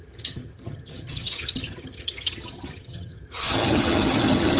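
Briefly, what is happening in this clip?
Water from a kitchen tap running into a pot of rice at a stainless-steel sink, as the rice is rinsed to wash off its starch.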